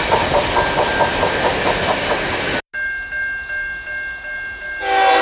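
Freight train wheels clicking over rail joints at about five clicks a second, cut off abruptly about two and a half seconds in. After a quieter moment, an approaching Norfolk Southern freight locomotive's horn sounds as a steady multi-tone blast about four and a half seconds in.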